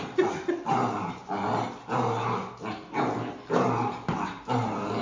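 Puppy growling and barking at its own reflection in a mirror: a quick string of short, low growl-barks, about two a second.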